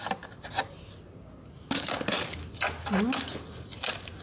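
A series of sharp clicks and knocks from plant containers and soil being handled, with a quiet gap of about a second after the first two.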